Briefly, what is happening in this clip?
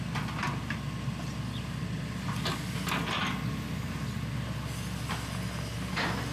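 Two excavators, a Hitachi EX200-5LC and a long-reach Sumitomo SH120, digging together. Their diesel engines run steadily under load.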